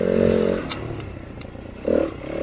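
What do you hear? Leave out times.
Dirt bike's single-cylinder four-stroke engine ridden on and off the throttle, rising in short bursts again and again and dropping back between them, with knocks and clatter from the bike over rough ground.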